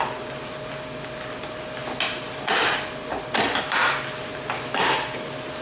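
Clunks and rattles from an inversion table's frame and fittings as someone gets onto it: a few separate sharp knocks, the loudest about halfway through and another near the end.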